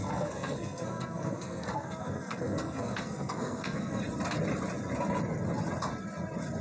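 Winch hauling a steel boat cradle up slipway rails: a steady mechanical drone with scattered sharp knocks and clicks from the cradle on the rails.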